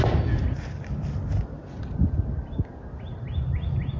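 A disc golf putt striking a chain basket: a sharp metallic clash as the disc hits the hanging chains, then about a second of jingling.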